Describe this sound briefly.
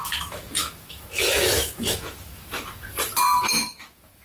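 Slurping of soup and bean sprouts off spoons.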